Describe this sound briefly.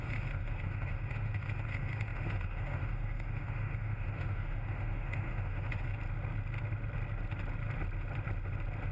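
Rotax 503 two-stroke twin engine of a Hy-Tek Hurricane 103 ultralight driving its three-blade pusher propeller.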